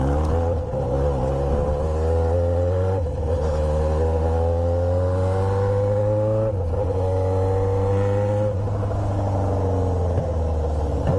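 Motorcycle engine accelerating through the gears: the pitch climbs in each gear and drops at upshifts about 3, 6 and 8 seconds in, then settles into a steady run.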